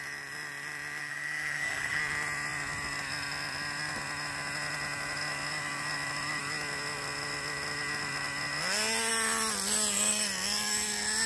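Traxxas TRX 3.3 nitro engine of an RC truck, newly broken in and tuned, running steadily, then revving up about eight and a half seconds in for some three seconds before easing off.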